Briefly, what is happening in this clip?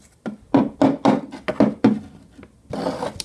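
Hand handling a cardboard door and small toy figures on a wooden floor.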